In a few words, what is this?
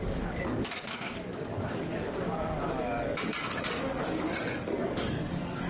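barbell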